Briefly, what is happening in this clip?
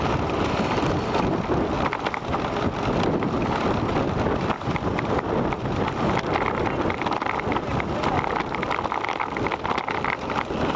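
Steady rush of wind buffeting the camera's microphone on a moving bicycle, mixed with the bike's tyre and road rumble.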